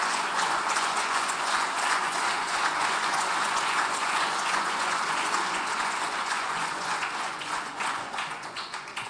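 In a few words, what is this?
applause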